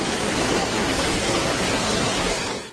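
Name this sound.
hailstorm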